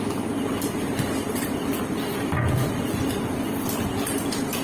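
A single dull thud about halfway through, over a steady low background hum.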